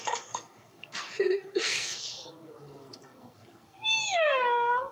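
One long, high meow about three and a half seconds in, falling in pitch and then levelling off. It comes after a few soft breathy rustles.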